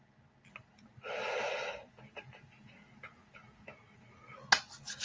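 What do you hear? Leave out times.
Handling noise from objects on a desk.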